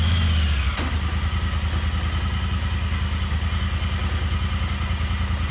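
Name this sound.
UTV engine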